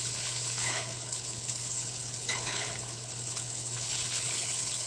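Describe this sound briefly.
Ribeye steak searing in oil in a cast-iron skillet, sizzling steadily over a low hum.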